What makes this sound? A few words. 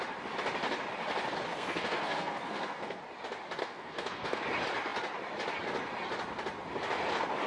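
train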